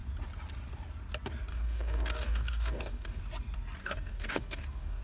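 Plastic wiring connectors and harness wires behind a car's steering column being handled: scattered light clicks and rattles, over a low rumble of handling noise on a handheld camera's microphone.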